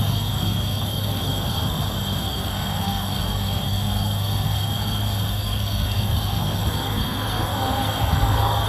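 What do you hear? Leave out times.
Night chorus of crickets: a steady high trill.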